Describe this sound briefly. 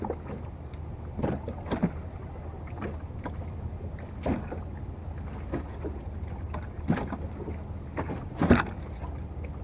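Choppy water slapping against the bow of a wooden Venetian boat.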